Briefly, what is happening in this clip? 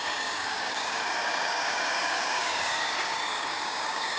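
Electric hand drill running steadily with a whine, boring into the fibrous trunk of a palm tree; its pitch shifts a few times.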